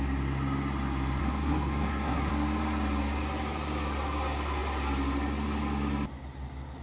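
Mitsubishi Fuso Canter light truck's diesel engine running steadily as the loaded truck creeps past at close range, a deep drone with a thin high whine above it. The sound drops away abruptly near the end.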